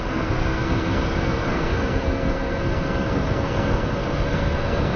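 Mondial SMX 125i supermoto's 125 cc single-cylinder engine running steadily at cruising speed, its even engine tone heard under heavy wind rumble on a helmet-mounted microphone.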